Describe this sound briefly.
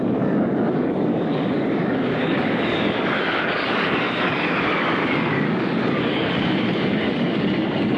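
Large aircraft flying past: a steady engine rush.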